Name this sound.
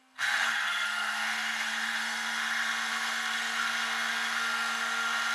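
tow truck winch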